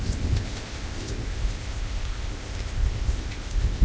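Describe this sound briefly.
Steady rain with rolling thunder.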